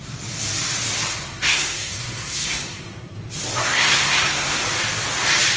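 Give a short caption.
Loud hissing in three long bursts over a steady low hum.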